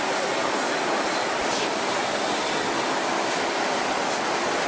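A steady, loud, even hiss with no rhythm or tone.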